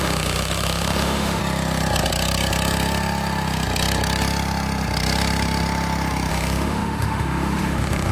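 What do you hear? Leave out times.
Small single-cylinder gasoline engine of a walk-behind rotary tiller running under load as its tines dig into the soil, its pitch wavering up and down with the load.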